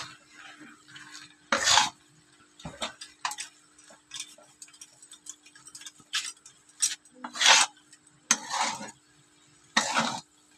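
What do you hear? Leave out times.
A spatula scraping and clinking against a steel kadhai as chow mein noodles are stirred and tossed, in short irregular strokes.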